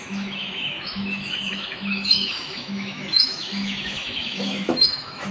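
Small birds chirping and twittering in the background, with a few louder calls. A faint low hum comes and goes underneath, and a couple of light clicks sound near the end.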